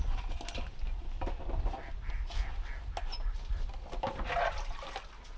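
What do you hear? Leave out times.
Water splashing and sloshing in a large metal basin of live snakes, in several separate bursts, over a steady low rumble.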